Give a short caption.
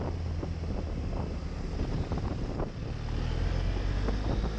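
Wind buffeting the microphone of a camera on a moving motorcycle, over the motorcycle's engine running, its note rising and falling as the rider works through the bends.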